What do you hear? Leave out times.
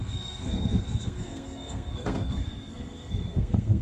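Radio-controlled model F-16 jet flying overhead: a steady high engine whine that slowly drops in pitch, over a gusty low rumble.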